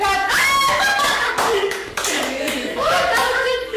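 Hands clapping, mixed with excited women's voices.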